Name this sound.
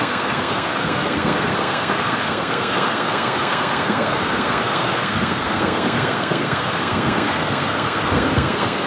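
waterfall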